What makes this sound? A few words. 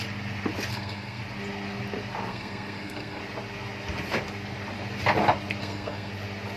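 flour container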